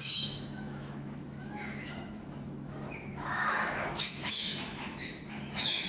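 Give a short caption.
Yellow-crowned Amazon parrot squawking: repeated loud, harsh calls in bouts, some short and some drawn out.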